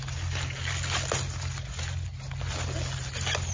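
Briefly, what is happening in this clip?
Wild garlic (ramsons) leaves rustling as they are brushed and handled.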